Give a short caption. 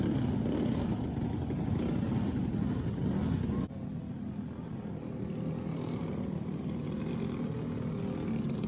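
Racing flat karts' small engines running together, a steady engine sound with no let-up.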